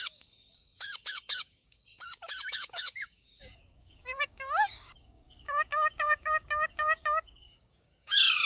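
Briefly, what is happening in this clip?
Ringneck parakeets screeching.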